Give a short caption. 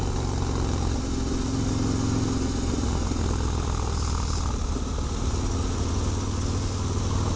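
Harley-Davidson Dyna's V-twin engine running through a Bassani Road Rage exhaust while riding, its pitch shifting a few times with throttle changes, with wind rushing over the handlebar-mounted microphone.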